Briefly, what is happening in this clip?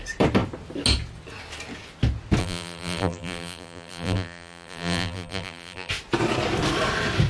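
Plywood shelf being handled and fitted onto a wooden fridge box: a series of wooden knocks and bumps, loudest early on.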